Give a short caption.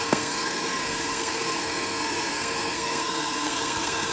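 A small electric motor-driven blower running steadily, giving a rushing hiss of air over a constant mid-pitched whine.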